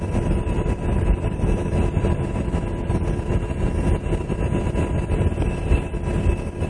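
UH-60 Black Hawk helicopter in flight, heard from inside the cabin: the steady, dense rumble of its twin turbine engines and rotors, with a few thin steady whines riding above it.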